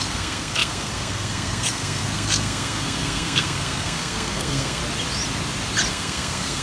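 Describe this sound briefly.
Yellow-vented bulbul nestlings giving short, thin, high-pitched begging squeaks, about a dozen scattered unevenly through, at the nest while a parent feeds them.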